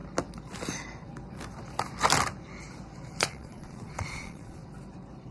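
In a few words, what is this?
marker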